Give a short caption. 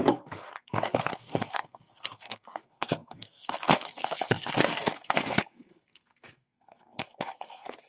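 Plastic shrink wrap being slit and torn off a 2014 Topps Finest Football hobby box, crinkling and crackling in irregular bursts.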